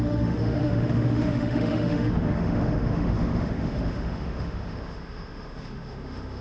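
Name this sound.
vehicle engine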